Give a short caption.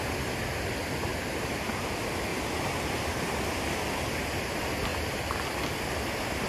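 Steady rushing noise with a couple of faint clicks.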